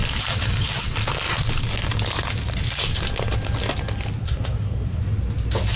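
A trading card pack's wrapper being torn open and crinkled by hand: a run of irregular crackly rustles, thickest in the first half and thinning out later.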